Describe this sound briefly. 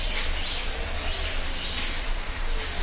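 Soft clinks of stainless-steel dishes as a meal is eaten by hand.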